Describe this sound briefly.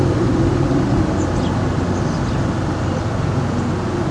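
Ryanair Boeing 737-800's CFM56-7B turbofan engines heard as a steady, deep jet rumble as the airliner climbs away after take-off.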